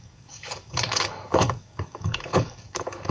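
Homemade slime being squished and slapped on a tabletop by hand: a quick, irregular run of wet slaps and squelches, the loudest a little before the middle.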